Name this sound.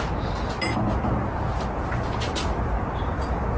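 ceramic pots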